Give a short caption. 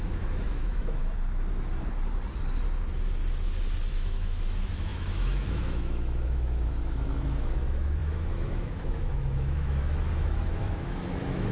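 MAN LE280B 4x4 truck's diesel engine running on the road, its pitch stepping up and down through gear changes, with wind buffeting the roof-mounted microphone and tyres hissing on the wet road.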